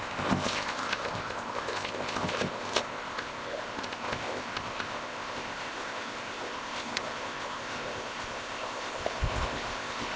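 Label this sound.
creek water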